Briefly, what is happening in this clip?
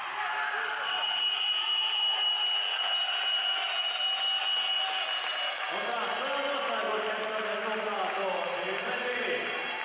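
Crowd noise in an indoor futsal hall.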